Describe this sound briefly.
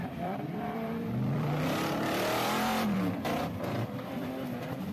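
Off-road buggy's engine revving hard in repeated surges, its pitch rising and falling, as it climbs a steep mud slope with wheels spinning and throwing mud.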